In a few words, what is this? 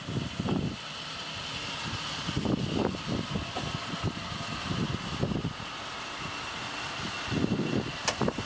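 diesel engine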